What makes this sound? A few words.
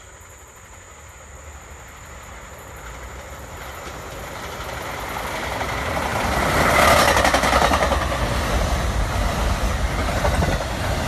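train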